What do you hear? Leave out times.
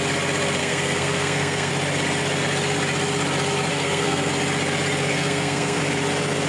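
Tractor engine pulling a grain cart, heard from inside the cab.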